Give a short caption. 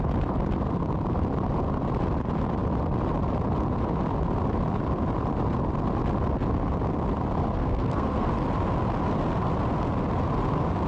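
Yamaha R15 motorcycle ridden at road speed, heard through a helmet-mounted camera: steady, loud wind rush on the microphone with the engine running under it.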